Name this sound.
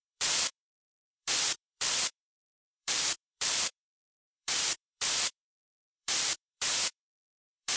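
static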